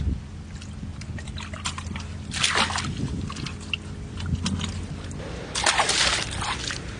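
Muddy water splashing and sloshing as hands scoop and throw it at the mouth of a hole in a dirt bank, in two bursts: a short one about a third of the way in and a longer one about three quarters in. A faint, steady low hum runs underneath.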